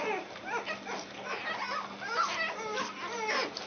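Pug puppies whining, a run of short high-pitched whimpers that rise and fall.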